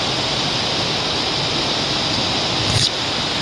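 Steady, even hiss with a single short click or tap about two and a half seconds in.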